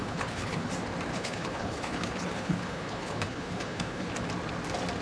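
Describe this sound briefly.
HO-scale model train cars rolling past on the track.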